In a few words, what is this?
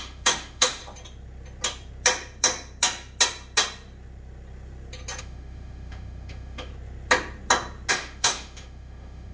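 hammer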